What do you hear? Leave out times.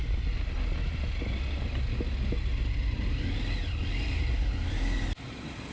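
Triumph Tiger 900 Rally Pro's three-cylinder engine running under way on a dirt track, with a heavy low rumble.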